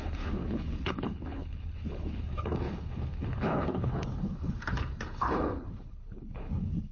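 Steady low rumble with scattered knocks and thuds.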